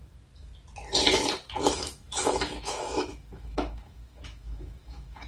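A person slurping a spoonful of sundaeguk (Korean blood-sausage and pork soup) in four noisy sucks over about two seconds, then chewing with small wet clicks.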